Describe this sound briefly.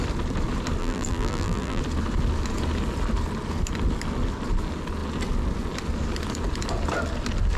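Wind rushing over an action camera's microphone on a mountain bike ride down a dirt trail.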